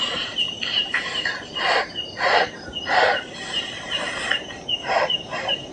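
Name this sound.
insect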